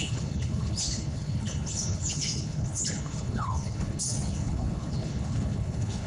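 A series of about ten short, sharp, high-pitched animal calls, squawks and squeals coming in quick clusters over a few seconds, over a steady low background rumble.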